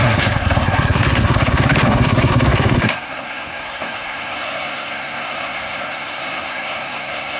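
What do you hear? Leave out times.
Kove 450 Rally's single-cylinder engine running as the bike is ridden on a trail.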